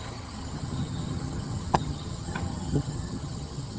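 Crickets chirring steadily in the evening over a low rumble, with a single sharp click about two seconds in.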